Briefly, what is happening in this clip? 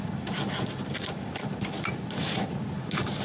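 Small hard plastic toy accessories handled and set down on a tabletop.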